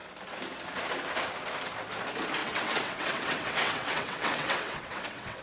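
A large paper wall map rustling and crackling as it is handled and rolled up, loudest in the middle.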